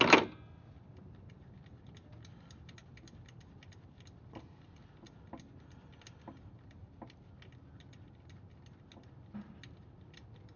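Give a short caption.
Ratchet wrench clicking in short, irregular ticks as a spark plug is unscrewed from the engine.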